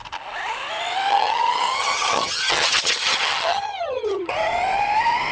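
RC car's electric motor whining up in pitch as it accelerates, then about two and a half seconds in a short, loud rocket-motor blast as the fast-burning solid charge fires. A pitched sound slides down just after, and the motor whine climbs again near the end.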